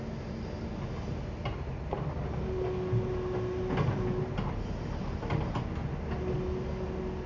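Kobelco long-reach excavator working: its diesel engine drones steadily under load, a whine comes in twice as the hydraulics move the boom and bucket, and the bucket and linkage clank a few times.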